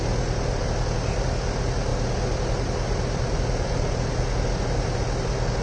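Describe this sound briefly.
Engine idling steadily: a constant low hum that does not change.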